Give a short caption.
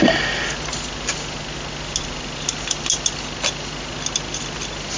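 Small handling noises of a plastic scale model kit and its cement bottle.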